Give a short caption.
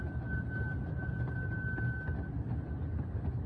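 Miniature steam train running on its track, heard from a passenger car behind the locomotive: a steady rumble of wheels and running gear.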